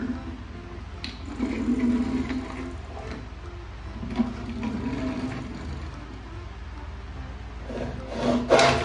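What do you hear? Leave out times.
Small plastic toy cars pushed by hand across a wooden board, their wheels rolling and scraping in several separate passes.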